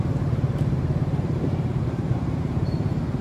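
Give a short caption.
Steady low hum of a motor vehicle engine running, over outdoor background noise.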